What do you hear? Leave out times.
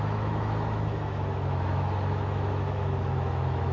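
Detroit Diesel engine driving a Frick circular sawmill being throttled down.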